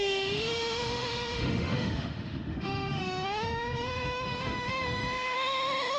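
Samurai RM .21 nitro engine in a Losi 8ight-T truggy revving hard at full throttle: a high-pitched whine that climbs sharply and holds. It eases off briefly about one and a half seconds in, then climbs again and holds steady.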